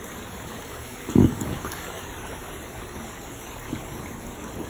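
Steady splashing trickle of water from a pool's wall fountain pouring into the pool, with one loud, low thump about one and a half seconds in as the big inflatable flamingo float is shoved onto the water.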